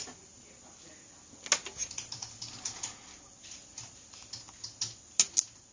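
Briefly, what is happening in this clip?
Irregular light clicks and taps of fingers handling the flex cables and frame of an opened Huawei P20 lite smartphone.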